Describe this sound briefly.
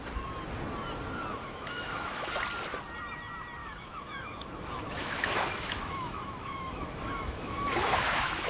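A flock of waterbirds calling continuously.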